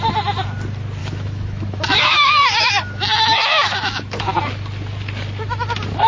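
Goats bleating as they are moved into a new paddock: a few faint calls at first, then two loud wavering bleats in the middle and another near the end.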